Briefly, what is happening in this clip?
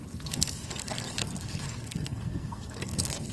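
Water lapping and splashing against the hull of a small outrigger boat drifting on a choppy sea, with many irregular small slaps and knocks over a steady low wind rumble on the microphone.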